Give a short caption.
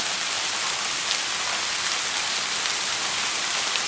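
Steady, even rain-like hiss with faint scattered ticks.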